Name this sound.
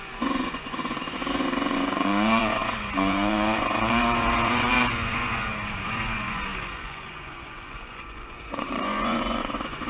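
motorcycle engine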